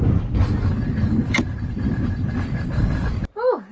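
Anchor chain running out as the anchor is let go, a rough rattling rumble that starts suddenly just after the call to drop, with one sharp clank about one and a half seconds in. It cuts off abruptly near the end.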